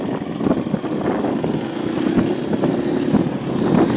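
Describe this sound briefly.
KTM 350 EXC-F single-cylinder four-stroke dirt bike engine running under way, its revs and loudness rising and falling as the throttle is opened and eased.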